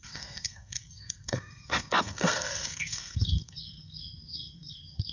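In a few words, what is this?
air rifle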